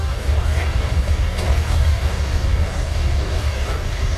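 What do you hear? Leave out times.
Loaded grain train's covered hopper cars rolling past with a steady low rumble of wheels on rail. Bouts of high metallic wheel squeal come and go.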